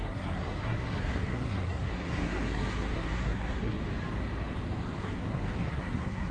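Steady low rumbling noise, with voices faintly in the background.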